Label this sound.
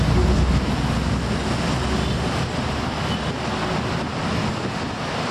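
road traffic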